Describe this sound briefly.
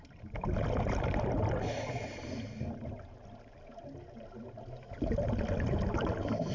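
Scuba diver breathing underwater through a regulator.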